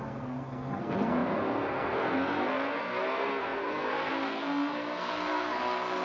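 Two big-block V8 drag cars, a 1969 Chevrolet Corvette L88 427 and a 1967 Dodge Coronet R/T 426 Hemi, hold steady revs at the start line. They launch together a little under a second in, and their engine notes climb in pitch and grow louder as the cars accelerate away.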